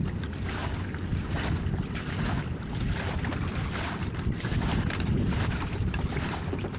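Hands sloshing and splashing through shallow muddy water in irregular bursts, over a steady rumble of wind on the microphone.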